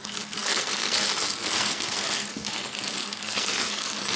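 Clear plastic bag crinkling and rustling as it is pulled and worked off by hand. The rustling is irregular and starts about half a second in.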